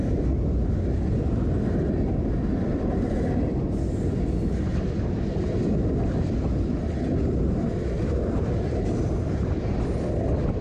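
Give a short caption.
A diesel freight locomotive passes right beside the microphone.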